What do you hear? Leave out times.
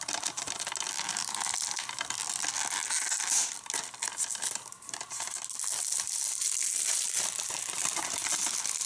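Plastic shrink-wrap being picked at, torn and peeled off a DVD case.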